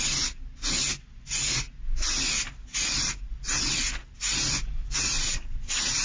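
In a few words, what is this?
spray can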